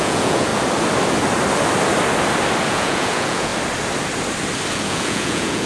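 Atlantic surf breaking and washing onto the beach: a loud, steady rush of waves that eases a little in the second half.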